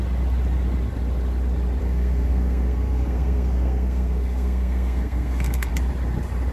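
Motorboat engine running steadily under way, a constant low drone with wind buffeting the microphone. A few faint clicks about five and a half seconds in.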